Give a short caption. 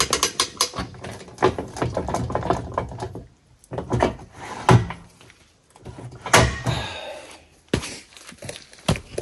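Scattered metal knocks and clicks of a boat trailer's tongue jack and hitch being worked.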